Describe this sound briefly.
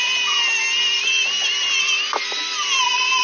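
Scattered light clicks and taps of small parts being handled.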